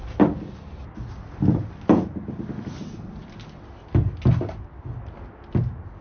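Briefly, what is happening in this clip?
About seven sharp knocks, unevenly spaced, from a steel pry bar levering and tapping against wooden blocks at the foot of a foam-core bulkhead panel.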